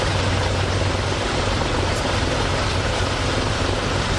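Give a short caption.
Douglas DC-6's Pratt & Whitney R-2800 radial piston engines running steadily on the ground, a loud, continuous rumble with propeller noise.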